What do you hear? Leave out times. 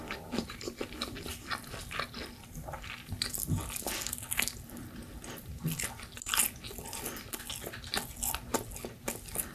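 Pizza being bitten and chewed close to the microphone, with the crust crunching in many short crackly bites.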